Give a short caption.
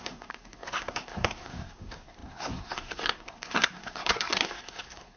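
Cardboard box insert and clear plastic packaging being handled by hand: irregular crinkling, rustling and tearing, with scattered sharp clicks as the doll is freed from its plastic tabs and ties.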